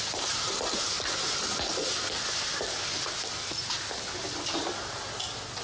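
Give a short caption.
Steady hiss and low hum of an old television soundtrack.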